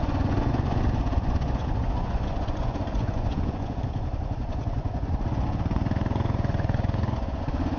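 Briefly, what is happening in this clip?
Kawasaki KLR650's single-cylinder four-stroke engine running under way on a dirt road. It pulls steadily, with the pitch rising and falling as the throttle changes.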